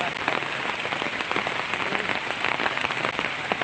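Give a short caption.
Heavy rain falling steadily, with many close drops ticking against a near surface.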